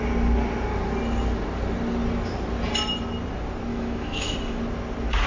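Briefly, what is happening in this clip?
Indoor room ambience.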